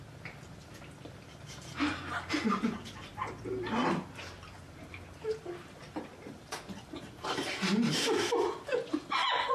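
Muffled hums, grunts and stifled laughs from people with fruit snack strips in their mouths, working the candy in without hands. The sounds come in short bursts about two and four seconds in, and grow loudest near the end.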